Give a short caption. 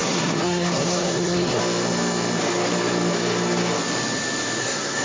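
Electric-driven hydraulic press running steadily as its ram pushes a keyway broach down through the bore of a steel timing collar.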